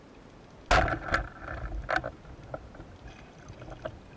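Band-powered speargun fired underwater: a sudden loud snap as the rubber bands release about a second in, followed by two more sharp clacks and scattered lighter clicks and rattles.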